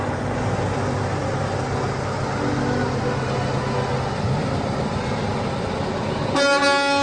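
A vehicle engine runs low and steady. Then, near the end, a semi truck's air horn sounds one loud blast of about a second.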